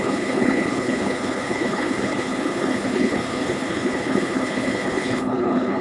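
Wood lathe running with sandpaper held against a spinning wooden lid: a steady hiss over a motor hum. Near the end the higher hiss cuts off suddenly, leaving the hum.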